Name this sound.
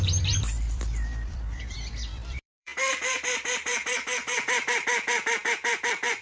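duck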